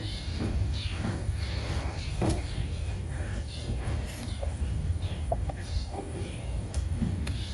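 Birds chirping and poultry calling faintly over a low steady rumble, with scattered soft clicks and rustles from goats pulling at and chewing cut green fodder.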